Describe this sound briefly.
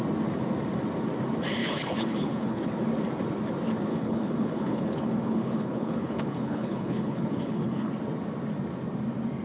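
Steady road and engine noise inside a moving car's cabin.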